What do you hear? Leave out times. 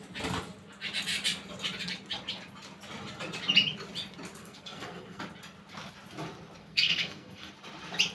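Caged canaries, Glosters among them, chirping and twittering faintly in short bursts, with a few soft knocks and wing flutters as the birds move about the cage.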